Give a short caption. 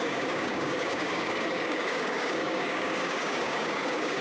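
Ride-on miniature park railway train running along its narrow-gauge track: a steady rolling noise of small wheels on the rails, with a faint steady whine through it.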